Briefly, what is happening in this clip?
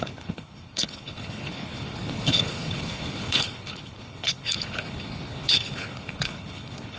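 Metal hand hoe chopping into stony soil.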